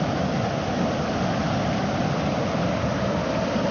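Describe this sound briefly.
Mountain creek whitewater rushing over rocks close to the microphone at the lip of a waterfall: a loud, steady, deep rush of water.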